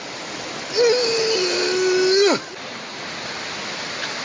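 A fast, muddy river rushing steadily over stones, with a person's long drawn-out vocal cry about a second in that holds one pitch for about a second and a half, then drops off sharply.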